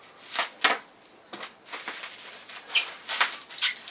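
Plastic packing wrap rustling and crinkling in irregular bursts as a bottle is unwrapped by hand.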